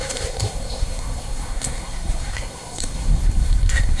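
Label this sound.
wind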